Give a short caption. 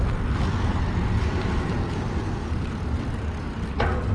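Wind buffeting a bicycle handlebar-mounted GoPro's microphone while riding: a steady low rumble with road noise from the rolling bike, broken by a few sharp clicks.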